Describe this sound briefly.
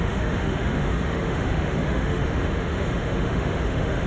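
Steady rushing noise with no clear pitch.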